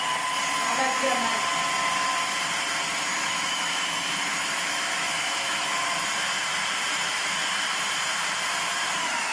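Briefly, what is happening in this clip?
Electric blender motor grinding ta'meya (falafel) paste of beans and herbs: it starts abruptly, runs at a steady high whine.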